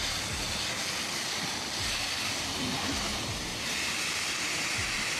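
Tri-tip sizzling as it sears on a Ninja Woodfire Grill's grill grate preheated on high: a steady hiss.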